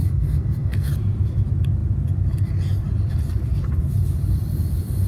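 Pen scratching on paper as a line of text is underlined in a workbook, then paper rustling as the pages are turned and a hand slides across them, rising near the end. A steady low hum runs underneath.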